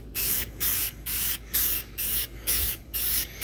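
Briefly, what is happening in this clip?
Aerosol can of satin clear coat spraying.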